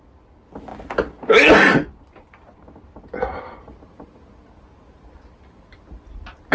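A man sneezing hard once, with a short intake just before it, set off by a nasal swab having just been inside his nose. A softer burst follows about two seconds later, and another loud burst comes near the end.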